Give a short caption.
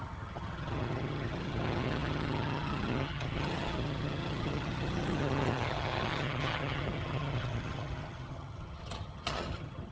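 Honda Super Cub C125's single-cylinder four-stroke engine and exhaust running while riding, the pitch shifting with throttle and gear changes.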